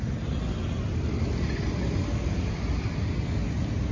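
Street traffic: a steady low rumble of motorbike and car engines.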